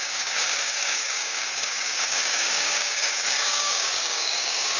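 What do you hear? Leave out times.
Angle grinder grinding steel rod, a steady hissing grind over the motor's whine, whose pitch sags and recovers again and again as the disc is pressed onto the metal.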